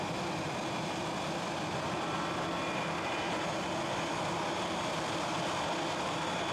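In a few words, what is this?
jet engine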